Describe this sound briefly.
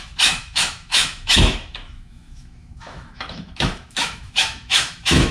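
A cordless drill/driver screwing down the toggle clamps of an in-ceiling speaker so they grip the sheetrock. It makes runs of sharp, rapid clicks.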